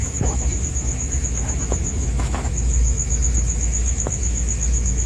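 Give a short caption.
A cricket trilling steadily in a rapid, unbroken pulse at a high pitch, over a low rumble, with a few faint clicks.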